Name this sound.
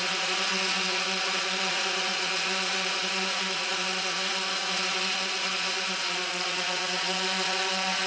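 drone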